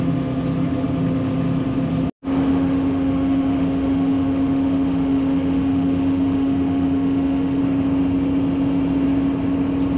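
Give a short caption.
Steady drone of a bus engine and tyre noise heard from inside the moving bus.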